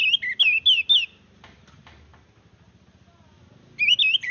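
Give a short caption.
Orange-headed thrush singing.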